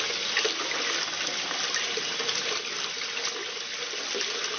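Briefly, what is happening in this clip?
Water churning and rushing steadily in a stainless steel ultrasonic tank with liquid circulation running, a continuous hiss with a faint hum underneath.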